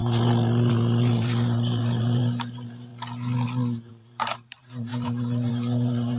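A steady engine-like drone with a high whine on top, heard in two stretches of a few seconds each. Between them there is a short dip and a single click.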